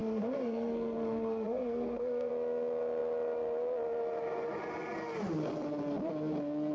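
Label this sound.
motorcycle engine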